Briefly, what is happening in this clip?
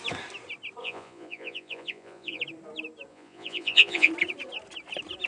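A brood of 13-day-old chicks peeping continuously in short, high, falling chirps.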